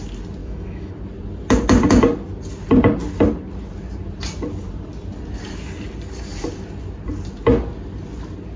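Spoon knocking and scraping against a stainless steel mixing bowl as stiff chocolate chip cookie dough is folded. There is a cluster of knocks about one and a half seconds in, another about two and a half seconds in, and a single knock near the end, with soft stirring between.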